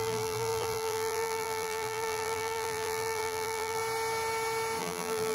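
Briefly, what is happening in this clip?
CNC router's trim-router spindle running steadily at high speed while a 60-degree V-bit carves lettering into an end-grain butcher block, with lower whines rising and falling as the gantry moves.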